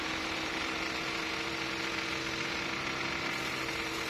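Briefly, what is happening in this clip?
Vertical band sawmill running, its blade cutting lengthwise through a timber beam: a steady, loud machine din with a low hum that shifts slightly in pitch now and then.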